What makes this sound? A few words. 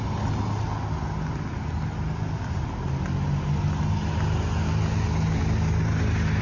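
engine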